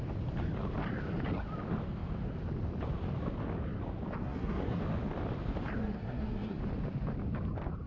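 Wind buffeting an action camera's microphone as a mountain bike rolls quickly along a dirt trail, with a steady rumble of tyres on dirt and frequent short clicks and rattles from the bike over bumps.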